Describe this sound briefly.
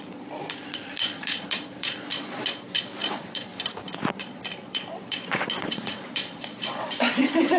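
The metal chain and hooks of a Jolly Jumper baby jumper clink as the baby bounces in its harness.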